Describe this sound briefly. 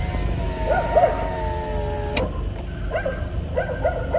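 Street dogs barking in short, high yaps at uneven intervals.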